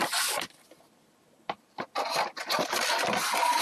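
Paper and cardboard packaging rustling as instruction leaflets are handled and laid on a desk: a short rustle, a pause with one small click, then about two seconds of steady rustling and shuffling.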